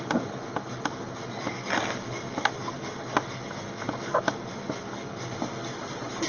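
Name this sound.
fingernail taps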